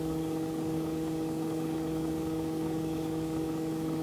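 Robinson R44 helicopter in level flight: a steady, faint droning hum made of several fixed tones over a light hiss, unchanging throughout.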